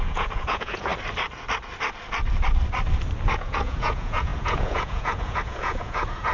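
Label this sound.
dog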